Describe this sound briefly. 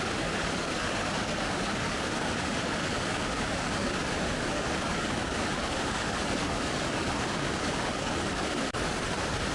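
Steady rush of a waterfall, water pouring down wide travertine cascades and over limestone terraces.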